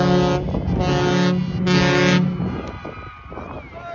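Stadium air horn sounding for a touchdown: a long blast ends about half a second in, followed by two short blasts about a second apart, each a low two-tone honk. After them only the quieter murmur of the stadium remains.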